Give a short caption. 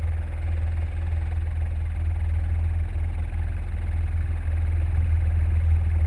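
Eurocopter EC120B helicopter in flight on a long final approach, heard from on board.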